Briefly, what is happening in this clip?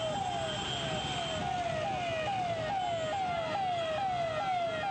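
Siren wailing fast.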